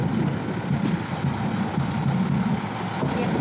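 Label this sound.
engine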